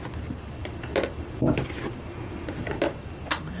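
About four light clicks and taps as cards are set upright on small tabletop easel stands and the stands are handled.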